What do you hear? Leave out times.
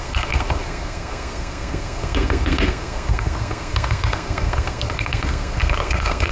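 Typing on a Leopold FC660M mechanical keyboard fitted with Cherry MX Silent Red switches on the letter keys: a fast, steady run of damped, muted keystrokes.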